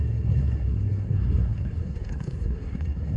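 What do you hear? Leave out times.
Pickup truck engine and tyres rumbling steadily on a rough dirt road, heard from inside the cab.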